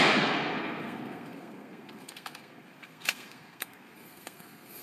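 Echo of a high-powered rifle shot rolling away and fading over about two seconds, followed by a few light clicks.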